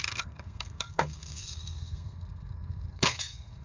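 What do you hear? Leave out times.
Daisy Red Ryder spring-air lever-action BB gun being cocked.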